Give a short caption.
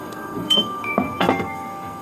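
Chime-like ringing at several pitches.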